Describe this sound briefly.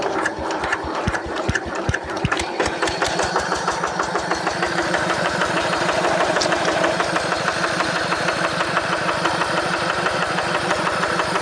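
Single-cylinder diesel engine of a two-wheel hand tractor running with an even knocking beat.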